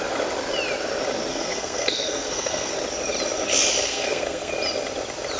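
Bush ambience: scattered short falling bird whistles over a steady low hiss, with a brief rasping burst about two-thirds of the way in and a thin, high, steady tone after it.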